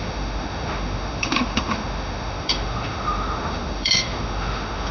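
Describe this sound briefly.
Cutlery and dishes clinking at a meal table: a few scattered sharp clinks of spoons against plates and glasses.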